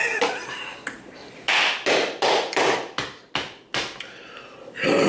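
Hands clapping six times in quick, even succession, about three claps a second. A louder, longer noisy burst follows near the end.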